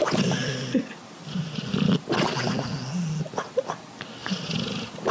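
A sleeping dog making soft noises in its sleep: a string of short, irregular low sounds with a few faint clicks.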